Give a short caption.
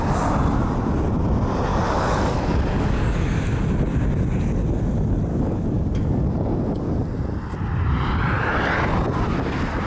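Road traffic going past, several vehicles swelling and fading one after another, over a steady rumble of wind on the microphone.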